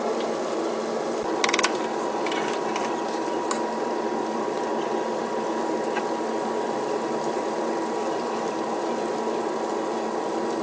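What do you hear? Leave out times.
Batter-coated chicken deep-frying in a vat of hot oil.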